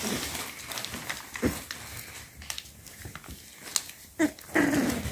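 American Staffordshire Terrier puppies play-fighting: several short, faint puppy calls, with a longer one near the end, over light rustling of fur and blankets.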